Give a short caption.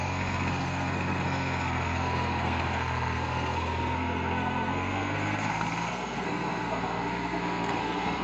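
Massey Ferguson 9500 tractor's three-cylinder diesel engine running steadily under load as it pulls a three-bottom plough through the soil.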